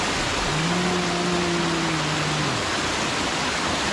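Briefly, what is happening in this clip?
Steady rushing water of a small waterfall.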